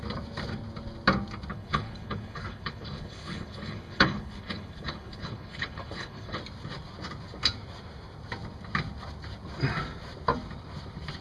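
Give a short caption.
Irregular metal clanks, knocks and scrapes as a steel Ford Mustang rear sway bar is manoeuvred by hand into position against the lower control arm, with a few short squeaks among them.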